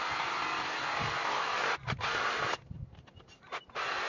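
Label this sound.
power tool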